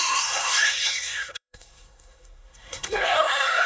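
A baby crying in one long, high wail that ends abruptly after about a second and a half. Near the end, a child screams loudly.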